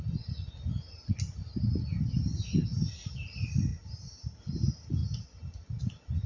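Low, irregular rumbling bumps on the microphone, with a few small clicks as the plastic GoPro camera parts are handled and faint birds chirping in the background.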